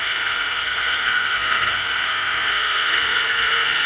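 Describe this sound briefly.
Steady rushing wind and road noise on the camera of a moving motorbike.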